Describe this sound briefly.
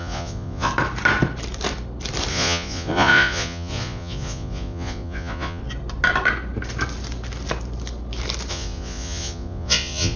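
Paper towel holder being unpacked by hand: the cardboard box and plastic wrappings rustle and crinkle, with irregular clacks as its plastic and metal parts are set down on the countertop.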